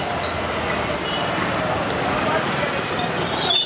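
Busy city street ambience: a steady wash of traffic and crowd noise.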